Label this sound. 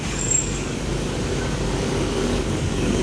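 truck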